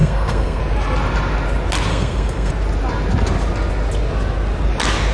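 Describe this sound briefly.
Badminton rackets striking a shuttlecock in a doubles rally.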